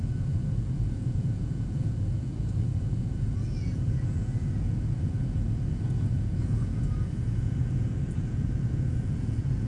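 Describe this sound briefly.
Cabin noise of a Boeing 737-700 climbing after takeoff: its CFM56-7B engines and the airflow make a steady low rumble, with faint steady whining tones above it.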